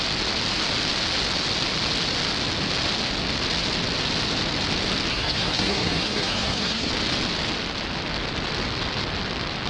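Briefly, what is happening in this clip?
Steady, loud rush of airflow buffeting a small camera's microphone mounted under the wing of a Cessna Corvalis in flight, a dense noise with no clear engine note.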